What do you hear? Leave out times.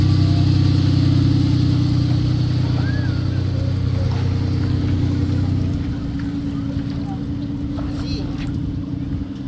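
Ford SUV's engine running steadily as it tows a boat on its trailer up a launch ramp out of the water.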